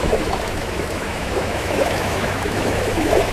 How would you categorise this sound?
Soundscapes > Nature